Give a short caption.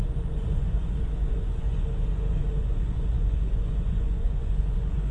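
Bukit Panjang LRT car running on rubber tyres along its concrete guideway, heard from inside: a steady rumble with a hum.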